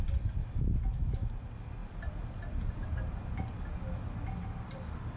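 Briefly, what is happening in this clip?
Wind chimes tinkling in a breeze, scattered short tones, while gusts of wind buffet the microphone as a low rumble that swells and fades.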